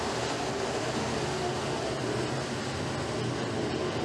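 Several Pro Mod dirt-track race cars' engines running hard together as the pack races through a turn. It is a loud, steady drone, with several engine notes wavering slightly in pitch.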